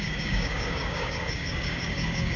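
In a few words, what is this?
insect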